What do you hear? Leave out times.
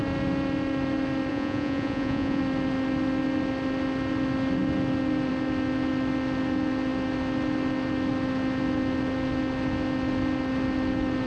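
Electric motor and propeller of a TBS Caipirinha 2 flying wing running at steady cruise throttle, heard from the onboard camera: a steady, unchanging hum over a constant rush of air.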